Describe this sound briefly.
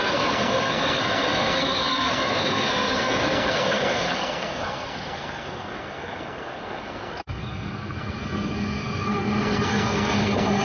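A stainless-steel Sydney double-deck electric train running past on the rails and fading away.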